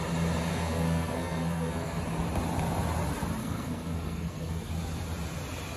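Twin turboprop engines and propellers of an ATR 72 airliner running at low power as it rolls along the runway after landing: a steady drone with a low hum, easing off slightly in the second half.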